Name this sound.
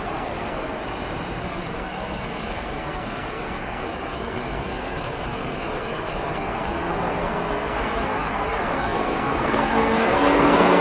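ambience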